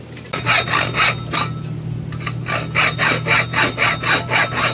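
Hacksaw cutting through a 2-inch pipe by hand. A few rasping strokes start about half a second in, then a short pause, then quick steady strokes at about four a second.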